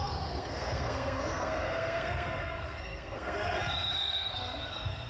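Echoing gym noise between volleyball rallies: a ball bouncing on the hardwood court, sneaker squeaks and scattered voices, with a brief high steady tone about three and a half seconds in.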